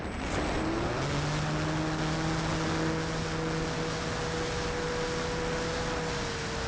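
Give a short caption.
Onboard sound of an 800mm foam RC Corsair in flight: its motor and propeller running under loud wind rush.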